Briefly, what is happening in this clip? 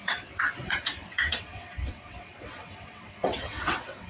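A quick run of about eight sharp clicks and taps at a computer desk.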